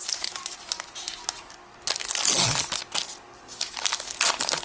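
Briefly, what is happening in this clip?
Wrapper of a Topps Heritage baseball card pack being torn open and crinkled by hand.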